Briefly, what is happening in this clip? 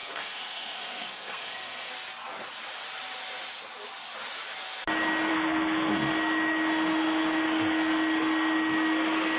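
A steady hissing noise.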